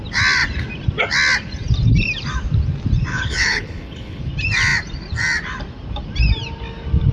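Crows cawing, short harsh caws repeated about once a second. A steady humming tone comes in near the end.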